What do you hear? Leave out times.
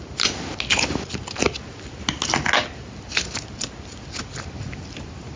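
A round plastic slime tub being handled and its lid worked open: scattered sharp clicks and crackles of plastic in a few short clusters.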